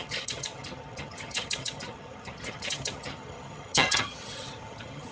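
Lid of a Vitacraft stainless steel pot rattling rapidly on its rim, pushed up by steam: the sign that the contents have come to the boil. About three and a half seconds in, a gas hob burner lights with a single loud click.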